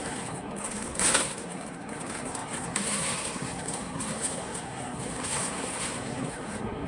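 Clear plastic packaging crinkling and rustling as clothes are pulled out of it and handled, in short bursts, the loudest just under one and a half seconds in, over steady background noise.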